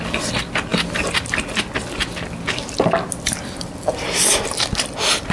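Close-miked chewing and wet lip smacks of a man eating soft rice by hand: many small irregular mouth clicks.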